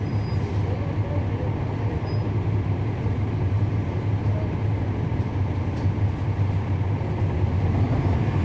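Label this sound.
bus engine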